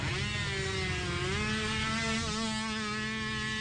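Small youth ATV engine revving up as the quad pulls away. Its note rises quickly in the first second, then holds at high revs, stepping up once more about halfway through.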